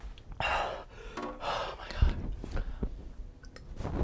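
A man gasping and breathing hard through his mouth from the burn of an extremely spicy chip: three or four heavy breaths, the strongest about a second in.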